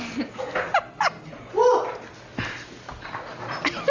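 People laughing in several short bursts, the loudest about two seconds in, at a dog chasing a laser-pointer dot.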